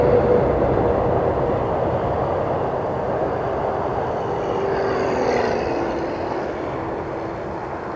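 Electric FMS T-28 Trojan RC model airplane flying overhead, its motor and propeller drone steady. About five and a half seconds in it makes a low pass: the tone rises in level and drops in pitch as it goes by, then fades as the plane flies off.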